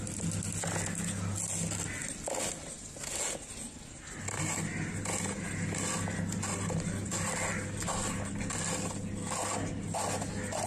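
Scraping and short clicks of plastic on plastic as a hand works a valve insert with a rubber O-ring out of the end of a white PVC water-pump injector valve. A low steady hum runs behind it and drops out for a couple of seconds about one and a half seconds in.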